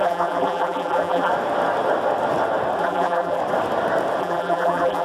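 O gauge model train running along the layout's track, heard from the gondola car it pulls: a steady, dense rattle of wheels and running gear on the rails.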